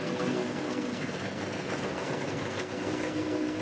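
Bakery machinery running steadily: a continuous mechanical din with a hum of a few held tones.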